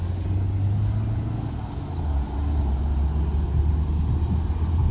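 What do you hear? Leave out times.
Road traffic with a heavy vehicle's engine giving a steady low hum under the general street noise.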